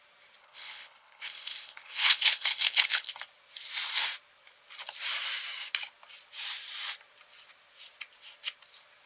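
Kinetic sand crunching and rustling as fingers press and pack it into a plastic cookie cutter, in a string of soft hissing bursts with fine crackles. It thins to a few faint ticks near the end.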